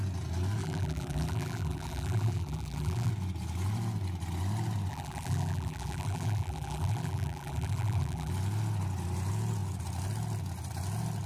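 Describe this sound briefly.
Race-truck engines idling with a loud, rhythmically pulsing low rumble.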